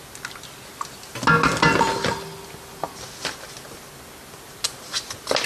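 A spoon knocks against the rim of an enamelled cast-iron pot about one and a half seconds in, with a brief ringing clink. Near the end comes a quick rustle and crinkle as a bag of shredded cheese is handled and opened.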